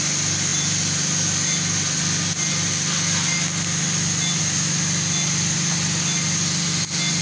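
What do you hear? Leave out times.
Steady machine hum with a constant high-pitched hiss, unchanging in level, from equipment running in the endoscopy room.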